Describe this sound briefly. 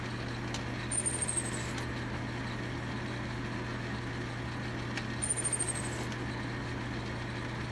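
A 10-inch Logan metal lathe running steadily with a constant motor hum while a threading tool cuts a 14 TPI thread in an aluminium part.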